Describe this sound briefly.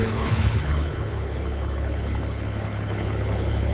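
Engine noise of a passing parade float: a steady low drone.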